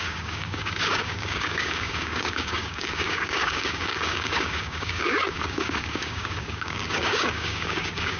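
A zipper and the rustle of a fabric hip pouch as hands dig through it for muzzleloader reloading supplies, with one louder stroke about five seconds in.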